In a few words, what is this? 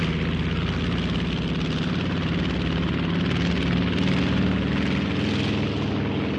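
propeller plane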